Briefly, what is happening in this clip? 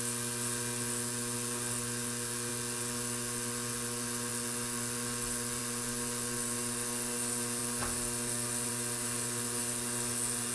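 DADI DA-968 ultrasonic cleaner running: a steady electrical hum with a faint high hiss above it, with no change throughout, as it cleans mechanical keyboard switch housings in citrus cleaning solution.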